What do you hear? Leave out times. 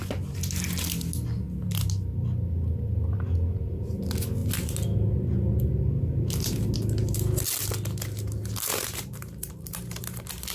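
Thick card postcard book and its packaging being handled: stiff card pages bent and turned, rustling and scraping, with scattered sharp snaps and clicks.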